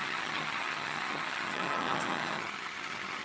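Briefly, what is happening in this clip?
Heavy machinery running beside a flooded river, under a steady rushing noise.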